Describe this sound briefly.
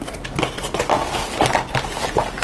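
Cardboard kit box opened by hand, with plastic packaging crinkling and rustling and light knocks as items are slid out and set down.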